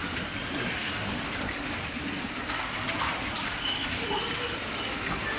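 Pigs feeding together at a trough: a steady mix of chomping, slurping and small wet clicks.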